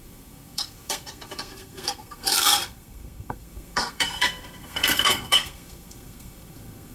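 Strawberries tipped from a ceramic dish into warm water in a perforated stainless-steel colander: the dish clinks and knocks against the metal several times, with a short splashy rush about two and a half seconds in.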